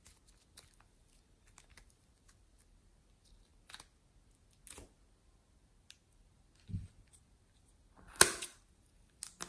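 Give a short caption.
Scissors snipping the tips off plastic piping bags and the crinkling bags squeezed empty of slime, heard as three bursts of sharp crackling and clicking with quiet pauses between.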